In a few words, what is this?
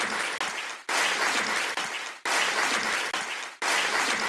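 applause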